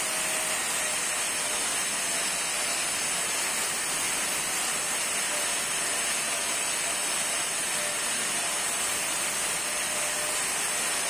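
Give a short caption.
Electric angle grinder running, grinding and finishing the edge of a granite slab: a loud, steady grinding noise with a high whine.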